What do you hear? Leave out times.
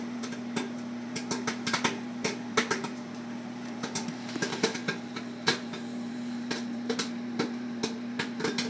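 Microwave popcorn popping in its bag inside a running microwave oven: irregular sharp pops, sometimes several close together, over the oven's steady electrical hum.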